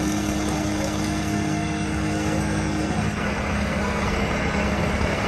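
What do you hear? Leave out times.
Telehandler engine running steadily at idle.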